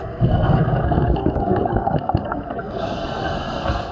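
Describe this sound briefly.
Scuba breathing through a regulator, heard underwater.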